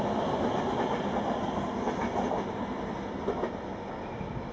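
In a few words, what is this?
train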